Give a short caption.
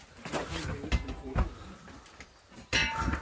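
Knocks, rustles and shuffling steps among debris and loose boards.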